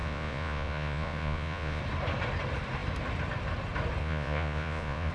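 Steady low rumble of sawmill machinery and a Liebherr 944 log handler's diesel engine, with a few light knocks and clatter in the middle.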